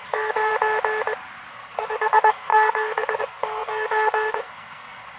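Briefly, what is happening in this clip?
Morse code (CW) from a truSDX QRP transceiver: a steady stream of keyed dots and dashes, with several tones sounding together.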